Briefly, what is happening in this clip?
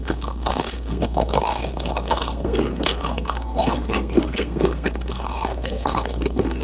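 Close-miked, loud chewing of crusty pizza crust: dense, irregular crunching and wet mouth sounds with no talking.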